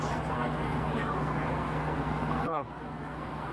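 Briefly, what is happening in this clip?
Several people's voices talking indistinctly over a steady low hum of a vehicle engine running, with road noise.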